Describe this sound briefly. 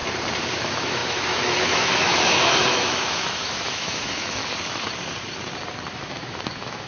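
Heavy rain falling, with a vehicle driving through floodwater on the road.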